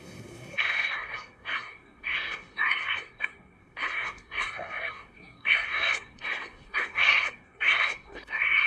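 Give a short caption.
Cats calling: a long falling yowl.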